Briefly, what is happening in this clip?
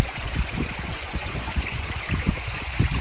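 Shallow woodland brook trickling over stones, a steady running-water hiss.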